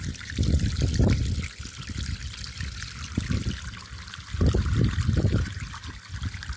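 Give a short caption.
Pond water gushing out of a pond vacuum's discharge hose and splashing onto algae sludge on a lawn, in uneven surges.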